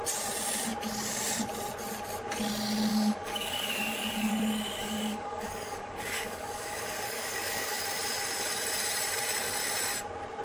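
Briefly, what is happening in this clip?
A hand-held turning tool scraping and cutting a spinning wooden blank on a lathe, in rasping passages that come and go, over the steady hum of the lathe's electric motor.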